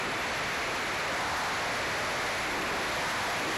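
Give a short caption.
Mini Talon RC plane in flight heard from its onboard camera: a loud, steady rush of wind and electric pusher propeller noise, with no change in level throughout.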